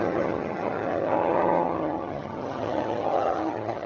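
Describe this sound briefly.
A pack of four-cylinder MotoGP race bikes passing through a corner, several engines sounding at once.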